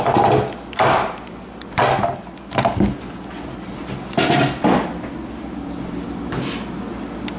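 A handful of knocks and clunks as a loaf of homemade soap and its mould are handled and set down on a worktop, ready for cutting, with a brief squeak partway through.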